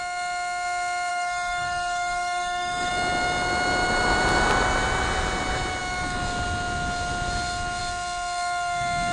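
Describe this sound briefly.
Electric motor and propeller of a Dynam Snow Bird RC plane, heard from the onboard camera, whining at a steady pitch with wind rushing over the airframe.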